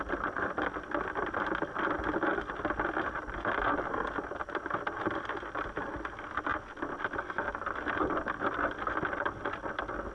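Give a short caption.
Muffled underwater river current heard through a GoPro's waterproof housing, with a dense patter of small clicks and knocks from the trap.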